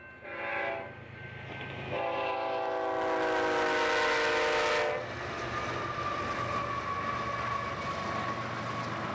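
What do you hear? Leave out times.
BNSF freight locomotive horn: a short blast.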